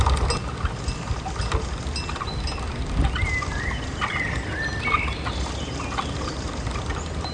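Ox-cart soundscape: small bells on the cart or ox clinking at intervals over a low rumble, with a few short chirps around the middle.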